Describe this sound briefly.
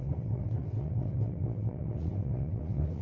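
Nuriro electric multiple-unit passenger train running, heard from inside the carriage: a steady low rumble with a few faint clicks, as the train approaches a station stop.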